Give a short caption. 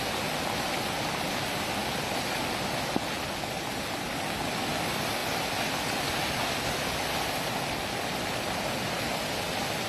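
Steady rush of floodwater pouring off a landslide-torn hillside and running across the road like a river.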